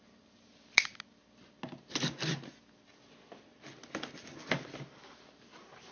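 A sharp click about half a second in, then a box cutter's blade slicing through the packing tape and cardboard along the top of a shipping box in two spells of short scratchy strokes.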